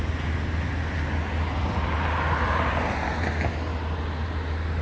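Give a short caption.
Street traffic noise under a steady low rumble.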